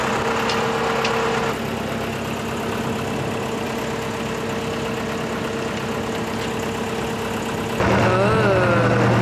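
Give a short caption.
A boat's Mercedes OM636 four-cylinder diesel running steadily under way at low revs.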